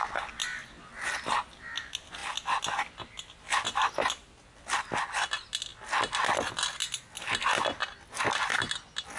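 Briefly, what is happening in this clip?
Knife chopping pineapple into small pieces in a metal plate.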